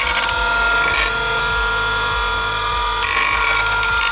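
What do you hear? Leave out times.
Planer-knife sharpening machine running with a steady motor whine while a planer knife is drawn across its grinding wheel.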